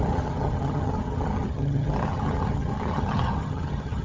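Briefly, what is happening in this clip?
ATV engines running.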